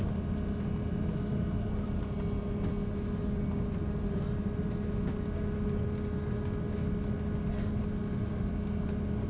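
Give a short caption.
Steady hum inside the cabin of a large passenger vehicle moving slowly in traffic.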